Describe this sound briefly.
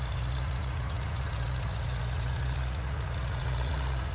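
John Deere 1010 crawler dozer's gasoline engine running at a steady speed with a deep, even drone, which the owner puts down to dirt in the carburetor.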